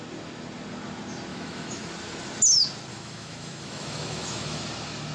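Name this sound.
white-eye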